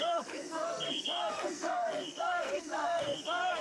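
Crowd of mikoshi bearers chanting in unison as they carry the portable shrine, rhythmic shouts about twice a second. A shrill whistle cuts in with short double blasts about once a second, keeping the bearers' rhythm.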